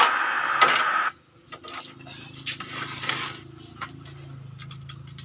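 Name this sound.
television static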